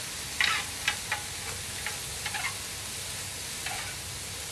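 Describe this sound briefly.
Bean sprouts and beef brisket sizzling on a hot griddle pan, under irregular light clicks and taps of wooden tongs against the pan as the food is tossed.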